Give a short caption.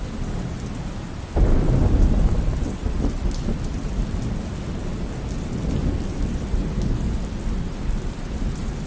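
Steady rain with rolling thunder. Deep rumbles come and go.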